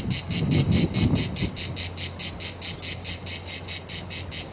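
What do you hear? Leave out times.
Cicadas singing in a dense, loud chorus.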